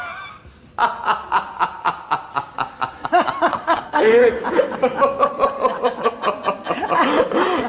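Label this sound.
laughter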